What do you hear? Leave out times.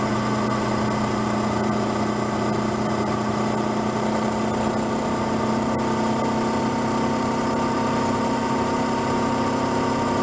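Honda CB500X's 471 cc parallel-twin engine running at a steady cruise on the move.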